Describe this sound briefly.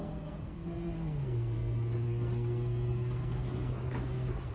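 Car engine running under way over road and wind noise.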